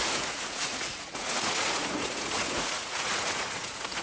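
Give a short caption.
Tarp and fabric rustling and crinkling in uneven bursts as a tarp shelter is handled and taken down.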